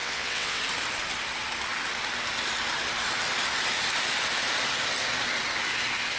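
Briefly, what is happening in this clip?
O-scale model train running on the track.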